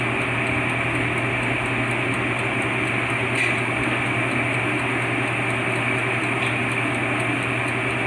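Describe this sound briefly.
Black & Decker toaster oven baking: a steady hum with the even ticking of its timer, and a few faint clicks.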